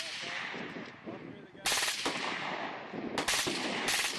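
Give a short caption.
Troy AR-15 rifle fitted with a suppressor, fired in slow semi-automatic strings.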